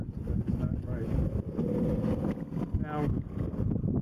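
Wind buffeting the microphone, a steady low rumble, with brief bits of speech in between.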